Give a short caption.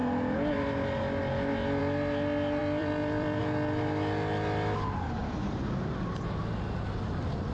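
Infiniti G35's 3.5-litre V6 revving hard through a drift, its pitch climbing and holding high again and again, over continuous tyre squeal and skidding.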